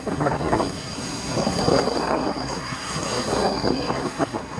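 Double-stack intermodal freight train of container well cars rolling past, its steel wheels rumbling and clattering on the rails. A thin high wheel squeal rides over it from about a second in until near the end.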